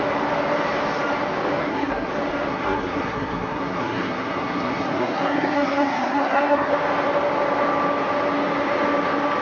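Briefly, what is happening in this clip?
Four-engine jet airliner's engines running.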